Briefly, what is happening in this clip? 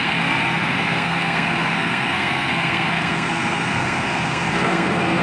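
Large John Deere tractor's diesel engine running steadily at idle.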